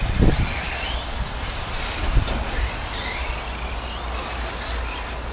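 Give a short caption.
Radio-controlled 4x4 short-course trucks racing on a dirt track, a high whir from their motors and tyres rising and falling as they pass, over a steady low rumble. A few dull thumps stand out.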